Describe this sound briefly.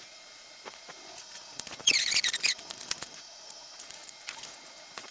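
Small metal handling sounds from setting up a tramming bar and dial test indicator on a milling machine.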